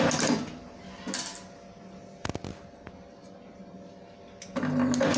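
Automatic taping machine running its wrapping cycle: two bursts of mechanical noise, each about a second long and about five seconds apart, with a sharp click between them over a faint steady motor hum.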